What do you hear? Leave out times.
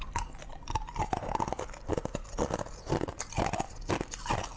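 Hard clear ice cubes bitten and chewed, a dense run of sharp cracks and crunches in quick succession.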